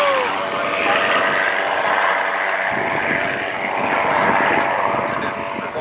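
Aerobatic airplane's piston engine and propeller running in flight overhead, with a pitch that falls over the first half second as it passes. Wind buffets the microphone from about halfway through.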